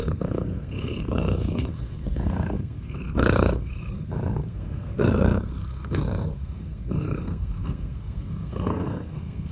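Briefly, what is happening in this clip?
Calico mother cat purring steadily close to the microphone.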